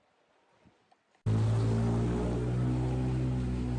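A quiet first second and a half, then a sudden jump to a loud, steady, close-up engine hum from a motorbike riding through floodwater.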